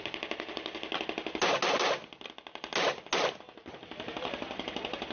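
Gunshots from a competitor firing a course of fire: one shot at the start, three in quick succession a little under one and a half seconds in, then two more around two and a half seconds in. A fast, fainter rattle of cracks runs between them.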